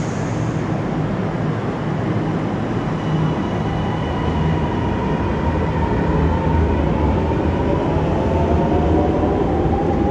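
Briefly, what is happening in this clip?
Milan Metro ATM 900 series 'Meneghino' electric train slowing to a stop, the whine of its traction motors falling in pitch over the rumble of the wheels.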